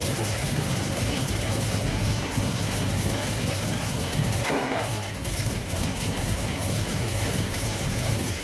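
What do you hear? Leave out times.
A 1964 Pontiac GTO's 428 V8, bored 30 over, idling steadily, heard through its exhaust.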